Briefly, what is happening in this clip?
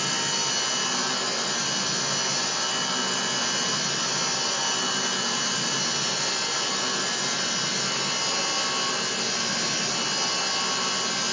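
Two light clicks.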